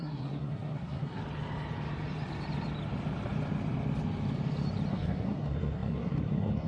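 An engine running with a steady low hum that grows gradually louder.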